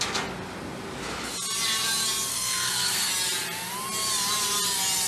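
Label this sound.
power sander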